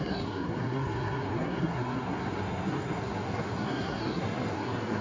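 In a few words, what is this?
bird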